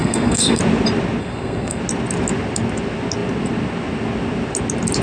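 Light clicks of a computer mouse, scattered irregularly, with a louder clatter of clicks a little over half a second in.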